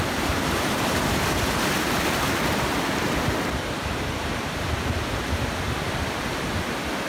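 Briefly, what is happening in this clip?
Ocean surf: a steady rush of breaking waves and foaming water washing through the shallows.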